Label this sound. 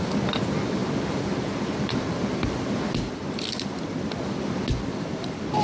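wood splitting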